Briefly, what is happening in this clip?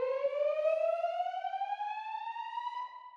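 Fire alarm speaker strobes sounding the slow whoop evacuation tone.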